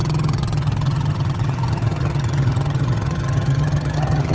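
Small motorbike engine idling and running at low speed, a steady fast low-pitched putter.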